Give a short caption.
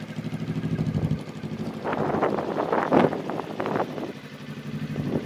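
Suzuki GSX250R's 248 cc parallel-twin engine idling steadily.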